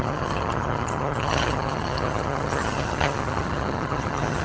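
Steady outdoor background noise with no clear single source, broken by a few faint clicks.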